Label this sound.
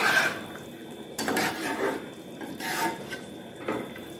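stirring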